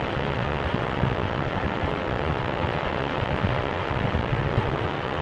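Steady rushing wash of wind over shallow incoming tidewater on open sand flats, with low uneven rumbling from wind buffeting the microphone.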